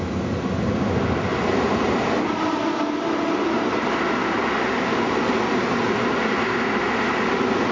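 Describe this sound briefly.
Seibu 2000 series electric commuter train pulling out of the station.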